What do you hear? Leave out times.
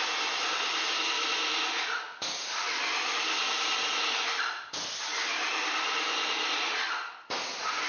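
TackLife electric airless paint sprayer spraying paint through its gun onto a door.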